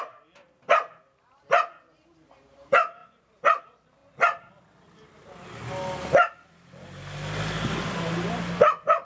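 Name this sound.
dog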